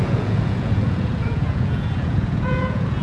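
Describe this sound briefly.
Street traffic: a steady noise of passing vehicles.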